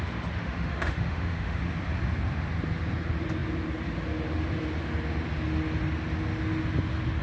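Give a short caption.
Steady low rumble of distant road traffic.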